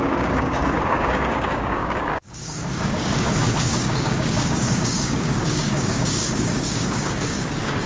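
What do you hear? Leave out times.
Small one-foot gauge 0-4-2 tank steam locomotive working.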